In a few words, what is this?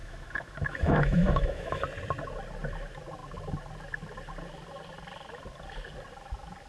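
underwater splash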